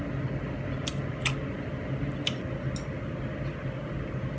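Steady low mechanical hum, with a few faint clicks and mouth smacks from someone chewing a meal of rice and chicken rendang and eating it with her fingers.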